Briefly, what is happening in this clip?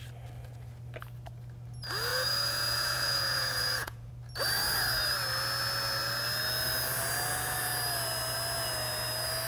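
Cordless drill spinning a paddle mixer to blend two-part epoxy resin in a plastic mixing cup.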